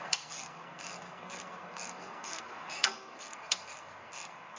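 A hand wrench turning bolts up through rubber-lined holes in a trailer's MorRyde independent suspension: irregular sharp metallic clicks and clinks, a few a second.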